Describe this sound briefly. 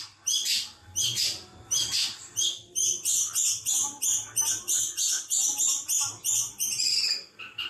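Caged long-tailed shrike (cendet) singing.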